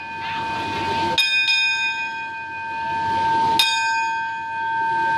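Railway station platform bell struck by hand twice, about two and a half seconds apart, each stroke ringing on with a clear tone into the next: the station's signal bell for the train.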